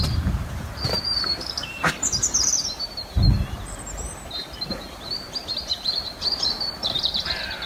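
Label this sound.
birds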